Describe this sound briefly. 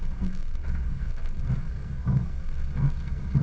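Off-road vehicle driving along a rough gravel dirt track: a steady low rumble of engine, tyres and body vibration.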